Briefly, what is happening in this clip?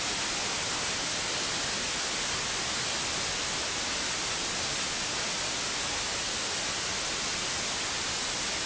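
Loud, steady hiss of static like white noise, even and unchanging, with no other sound heard through it.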